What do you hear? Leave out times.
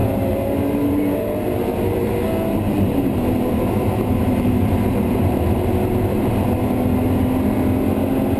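BMW E36 M3's 3.0-litre straight-six heard from inside the cabin at full track pace, revs climbing steadily through each gear and dropping back sharply at gear changes and braking, several times over.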